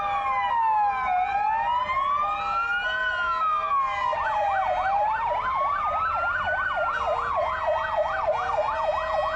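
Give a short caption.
Several fire-engine sirens sounding together as a column of fire trucks passes.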